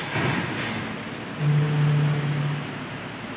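Steady room noise, an even hiss, with a person's short held hum a little under one and a half seconds in, lasting about a second.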